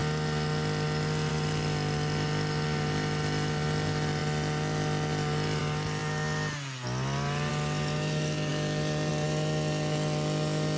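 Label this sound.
brush cutter engine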